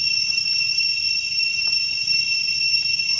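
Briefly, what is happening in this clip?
Steady high-pitched insect drone, several shrill tones held unchanged throughout, with a few faint short sounds.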